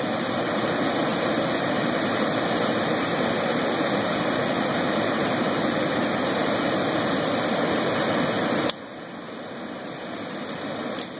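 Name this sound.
rushing noise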